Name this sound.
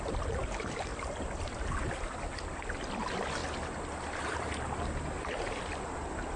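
kayak paddle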